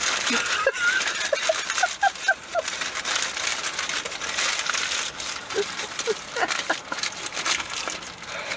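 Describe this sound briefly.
Aluminium foil crinkling and rustling as it is pulled back from a burrito.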